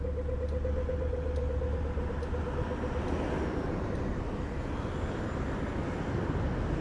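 Australian audio-tactile pedestrian crossing signal sounding its walk cue: a rapid ticking that signals pedestrians to cross, lasting about three and a half seconds. After it stops, street traffic noise continues.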